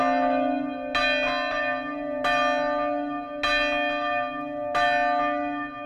Ath, Belgique - Lanquesaint bells
The Lanquesaint two bells ringed manually in the bell tower. These bells are especially very very bad !
Ath, Belgium, July 2012